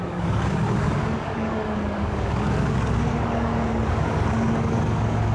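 Loud vehicle engine running steadily, a low drone under a hiss.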